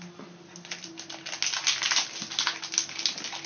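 Quick light clicks and rustling from small objects being handled, starting about a second in, over a faint steady hum.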